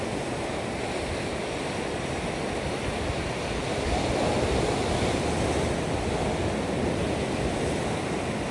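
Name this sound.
ocean waves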